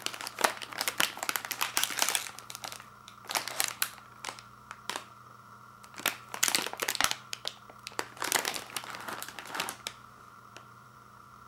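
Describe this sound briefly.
Plastic wrapper of a sealed family-size cookie package crinkling in irregular bursts as hands grip it and turn it over.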